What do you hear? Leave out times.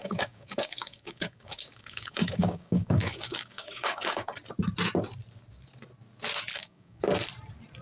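Packing tape and plastic wrapping being torn off a cardboard parcel by hand in short, irregular rips, with crinkling between them.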